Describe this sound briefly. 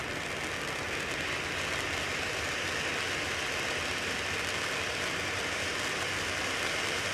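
Wolff 'Royal Touch' cone fountain firework, a 100-gram ground volcano, spraying sparks with a steady hiss that slowly grows louder as it burns.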